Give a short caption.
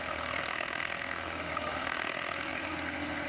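Vintage farm tractor engine running steadily, pulling a plough through the soil.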